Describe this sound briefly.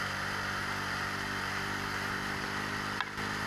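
Motorcycle engine running steadily while riding.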